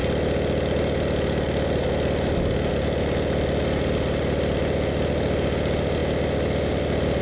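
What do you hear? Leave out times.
Petrol-engine pressure washer (water blaster) running steadily at a constant speed, with no change in pitch or level, while it feeds the spray wand.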